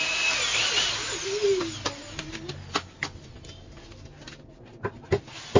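Corded electric drill running, its whine falling in pitch as it winds down about two seconds in. Then scattered clicks and knocks as the drill and chuck are handled, sharper near the end.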